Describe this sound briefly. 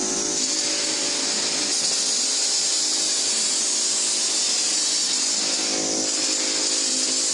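Drywall texture hopper gun spraying mud: a steady hiss of compressed air through the gun, with a steady machine hum under it.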